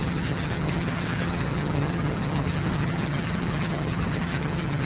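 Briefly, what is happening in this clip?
Steady wind rush buffeting an action camera's microphone on a moving motorcycle at road speed, with a deep rumble of engine and road noise under it.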